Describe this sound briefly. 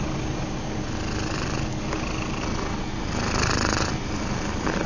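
Domestic cat purring steadily up close as it is stroked, the purr swelling and easing with its breaths.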